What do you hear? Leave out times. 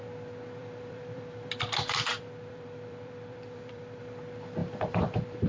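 Computer keyboard typing in bursts of quick keystrokes, with pauses between groups.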